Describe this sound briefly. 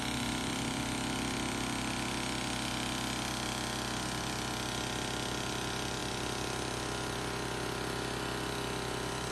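Miniature brass two-cylinder compound steam engine running fast with an even, rapid chuffing rhythm.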